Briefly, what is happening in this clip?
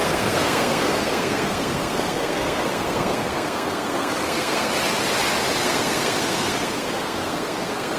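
Sea surf washing up a sandy beach: a continuous rush that swells louder with each incoming wave.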